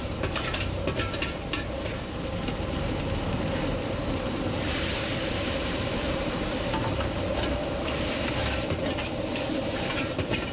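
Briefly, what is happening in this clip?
Fried rice stir-fried in a wok over a high gas flame: a metal ladle repeatedly clanks and scrapes against the wok as the rice sizzles and is tossed, over the steady roar of the burner.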